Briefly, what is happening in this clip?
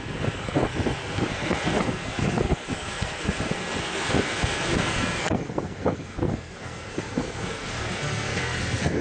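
Vehicle cabin noise on the move over a rough, potholed road: a steady engine and road rumble with frequent irregular knocks and rattles as the vehicle jolts.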